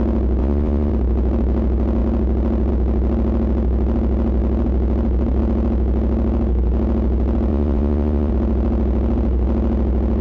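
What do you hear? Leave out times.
Motorcycle engine breathing through an SC Project aftermarket exhaust, running steadily and loud while riding.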